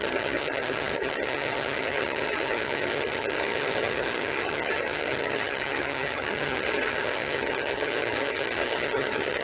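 1943 Cummins 672-cubic-inch diesel engine of an Army generator set running steadily, with an even, rapid diesel clatter.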